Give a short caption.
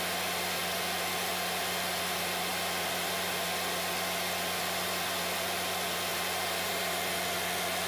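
Williams WR27 auxiliary power unit gas turbine running steadily at speed: a loud, even rush with fixed high whining tones over a low hum. The hum comes from its load compressor stalling, as the bleed air is closed off.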